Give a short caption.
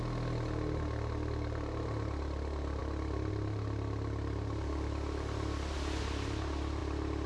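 2014 Volkswagen Golf R's turbocharged 2.0-litre four-cylinder with a Remus exhaust cold-starting.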